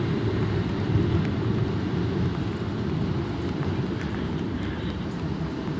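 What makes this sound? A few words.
tram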